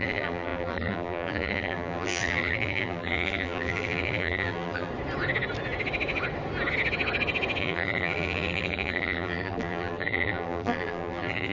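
A chorus of frogs calling: short pulsed croaks repeated over and over, several overlapping, over a steady background hiss.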